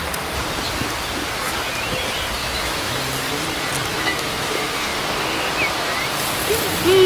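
Steady open-air background hiss of a rural meadow, with faint, scattered bird chirps. About six and a half seconds in comes a brief, louder pitched vocal sound.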